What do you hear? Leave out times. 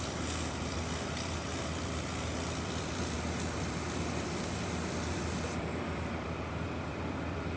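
TIG welding thin aluminium.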